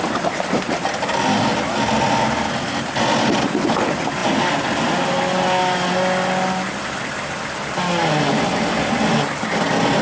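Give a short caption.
A steady rushing hiss.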